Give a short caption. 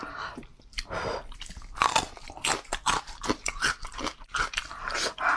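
Close-miked chewing and biting of glazed roast chicken leg quarters, a dense, continuous run of wet smacks and crackly crunches.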